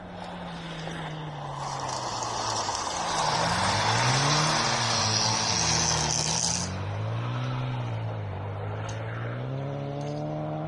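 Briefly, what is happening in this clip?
Rally car engines racing on a gravel track, revving up and down through gear changes with a rushing of tyres on gravel.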